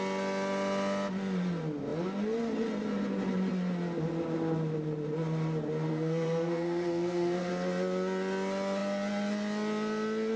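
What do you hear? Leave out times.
Race car engine at high revs, heard from inside the cockpit.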